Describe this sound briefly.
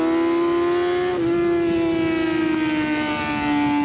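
Kawasaki ZX-10R inline-four sport bike engine at high revs on track, its pitch climbing and falling through the corners. Several quick breaks in pitch come from gear changes.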